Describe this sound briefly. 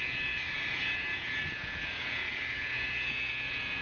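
Rotary polisher with a wool pad running steadily with a high motor whine as it compounds the boat's gel coat.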